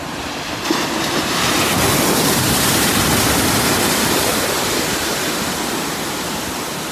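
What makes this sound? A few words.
surf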